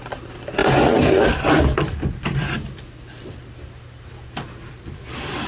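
Cardboard being cut and handled: a loud scraping, rubbing burst lasting about a second near the start. Then a single click and a softer rub of cardboard near the end.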